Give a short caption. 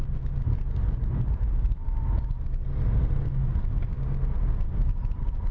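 VW Polo engine heard from inside the cabin during a hard track lap, its revs holding and shifting through the gears.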